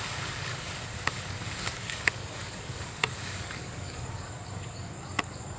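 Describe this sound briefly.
Outdoor forest ambience: a steady high-pitched insect drone over a low hum.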